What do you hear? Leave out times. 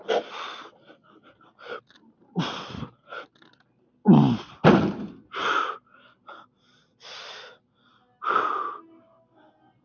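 A man breathing hard and forcefully through a set on a leg machine.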